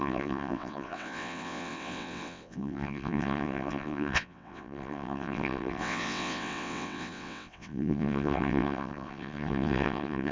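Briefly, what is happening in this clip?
Scuba diver breathing through a regulator underwater: a hiss on each inhale and a rush of bubbling on each exhale, about five breath cycles.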